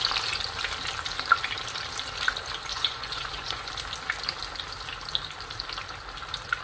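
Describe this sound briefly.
Tofu-skin-wrapped pork and shrimp rolls sizzling in shallow oil in a frying pan on low heat.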